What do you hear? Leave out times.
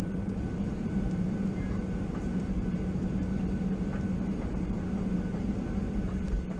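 Cabin noise of a Boeing 737-800 taxiing, heard from a window seat over the wing: its CFM56-7B engines at taxi power give a steady drone with a low hum and a faint high whine.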